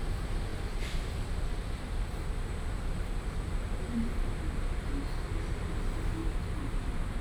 Taoyuan HSR Station, Zhongli District, Taoyuan City - at the station platform
At the station platform, MRT train passing by
Binaural recordings, Sony PCM D100+ Soundman OKM II
28 February 2018, 22:56